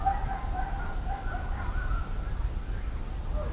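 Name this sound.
coyote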